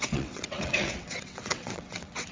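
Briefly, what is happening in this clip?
A tarot deck being shuffled by hand, cards pulled off the pack from one hand to the other.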